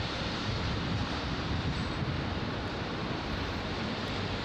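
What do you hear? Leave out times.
Steady city traffic noise.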